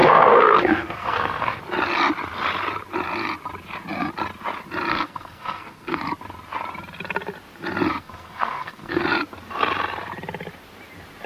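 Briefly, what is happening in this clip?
Wild-sounding animal vocalizations, from a night recording presented as Sasquatch calls.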